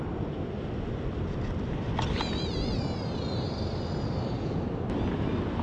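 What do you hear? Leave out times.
Steady wind on the microphone over ocean surf.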